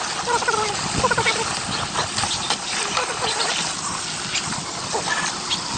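Garden hose spray nozzle spraying water into a gas grill's cookbox, a steady hiss of spray splashing over the metal burners and flavorizer bars.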